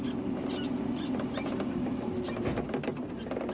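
Massey Ferguson tractor's diesel engine running steadily, heard from inside the cab as it drives slowly over rutted ground. A run of light rattles and clicks from the cab comes about halfway through.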